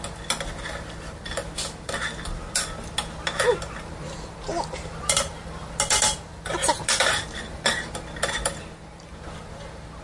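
Metal slotted spoon scraping and clinking against a frying pan as fried nuts are scooped out and dropped onto rice, in short bursts of clatter with scattered taps between, the longest burst near the end.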